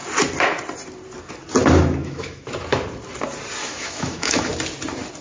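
Cardboard box being handled and opened by hand, with scrapes and clicks of the cardboard and packaging and a dull thump about one and a half seconds in.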